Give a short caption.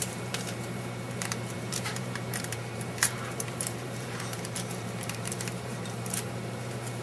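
Printed plastic spring and its support material being handled and snapped off a 3D printer's build plate.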